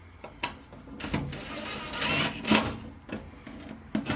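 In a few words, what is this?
gate bolt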